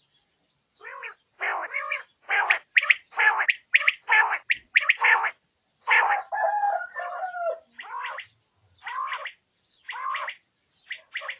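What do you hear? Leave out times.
Quail calling: after a faint start, a fast run of short, rough calls repeated in quick groups.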